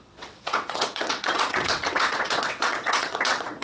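A small group of people applauding: dense hand-clapping that starts about half a second in and fades near the end.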